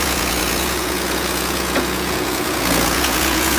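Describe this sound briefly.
Crawler bulldozer's diesel engine running steadily while it works.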